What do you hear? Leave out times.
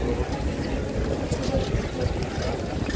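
Wind buffeting the microphone as an irregular low rumble, with the faint murmur of a crowd standing around.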